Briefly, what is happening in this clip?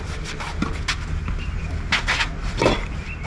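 Tennis racket strings striking the ball in volley practice.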